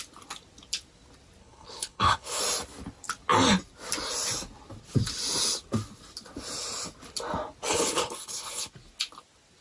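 Close-miked eating sounds: chewing and mouth smacks mixed with short breathy sniffs and puffs, with one sharper, louder sound about three and a half seconds in.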